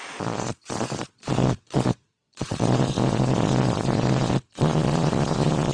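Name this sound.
gas torch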